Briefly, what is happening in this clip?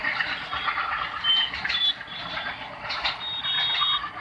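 Passenger train running away down the track, its distant running noise slowly fading, with several short high-pitched beeps or chirps over it.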